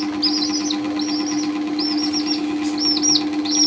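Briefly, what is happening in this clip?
Baby chicks peeping: a long run of rapid, high-pitched peeps with a few short breaks, over a steady low hum.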